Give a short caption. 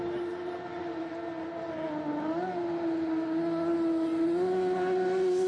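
Racing hydroplane engine running at high revs: one loud, sustained engine note.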